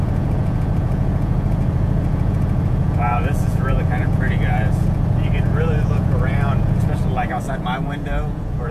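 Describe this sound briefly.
Semi-truck diesel engine droning steadily, heard from inside the cab while driving at highway speed.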